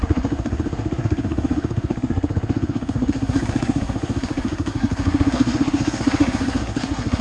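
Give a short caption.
Quad (ATV) engine running steadily under the rider, heard from onboard.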